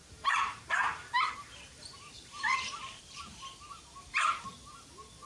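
Yorkshire terrier barking in short, sharp yaps, six in all at uneven intervals, three close together about half a second in; the dog is agitated. From about halfway through, a faint high chirp repeats steadily in the background, about three times a second.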